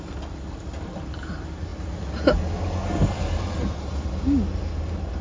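Steady low rumble of a car cabin, with a sharp click about halfway through and a short hummed sound from someone tasting cake near the end.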